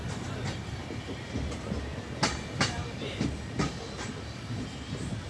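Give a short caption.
Indian Railways passenger coaches running on the track, heard from a coach window: a steady rumble of wheels on rail.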